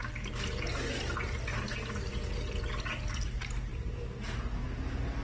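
Mondial portable ice maker running faintly: a low steady hum with water trickling and dripping inside it. A faint tone comes in and rises slightly near the end.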